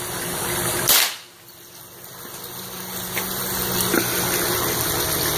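A single sharp shot from a revolver firing a wax bullet into a geotextile fabric backstop, followed about three seconds later by a faint click.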